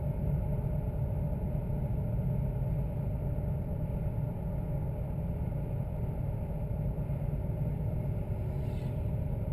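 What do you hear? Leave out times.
Toyota Land Cruiser 80 Series straight-six engine running steadily, a low continuous rumble.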